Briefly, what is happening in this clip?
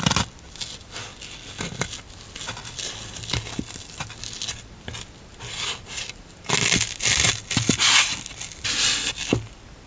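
Crunchy Cheetos being crushed and ground under the soles of high-heeled sandals on a hard floor: scattered crisp crunches and crackles, with a louder flurry of crunching late on.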